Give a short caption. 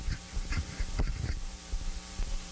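Steady electrical mains hum from the room's sound system, with irregular low thumps and knocks of a microphone being handled.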